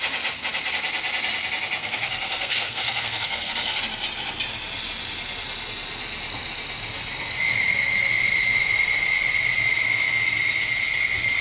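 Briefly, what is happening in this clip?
Brass model ten-wheeler steam locomotive (CB&Q class K1) running on a test track with two metal passenger cars: a small motor and gears whirring, with fast even clicking and rattling of wheels on the rails and sharper clicks over the rail joints.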